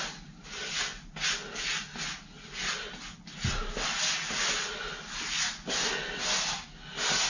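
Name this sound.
grout float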